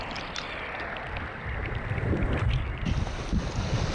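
Surf washing and splashing over rocks close to a low camera, with wind buffeting the microphone as a low rumble and a few sharp splashes or knocks.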